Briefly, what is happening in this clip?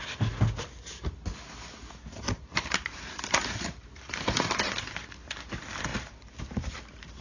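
Paper and packaging rustling and crinkling as items are handled, in irregular bursts with a few short sharp clicks.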